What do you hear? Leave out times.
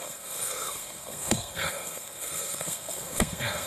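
An axe chopping into a birch log in the snow.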